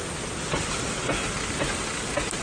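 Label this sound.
hand digging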